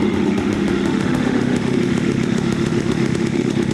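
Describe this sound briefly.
Stihl 084, a big two-stroke chainsaw fitted with a noisy 'bark box' muffler, being started.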